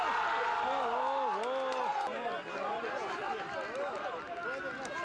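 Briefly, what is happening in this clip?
Players and spectators shouting and cheering over one another in celebration of a goal, many voices at once.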